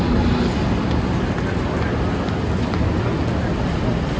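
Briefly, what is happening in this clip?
Manhattan street traffic noise: a steady wash of city sound.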